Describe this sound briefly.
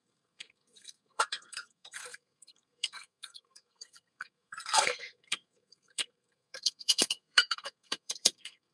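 Scattered clinks and clanks of stainless-steel kitchenware as a pressure cooker is closed on a gas stove and steel plates and bowls are moved about.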